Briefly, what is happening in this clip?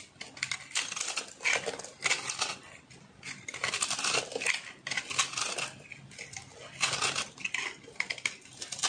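A utility knife blade carving and scraping a dry block of re-molded soap in quick, irregular strokes, with crunchy crackles as flakes break off.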